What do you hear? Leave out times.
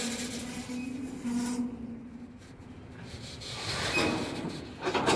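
A cut of freight cars rolling slowly past, steel wheels on the rails, with a steady low tone that fades in and out.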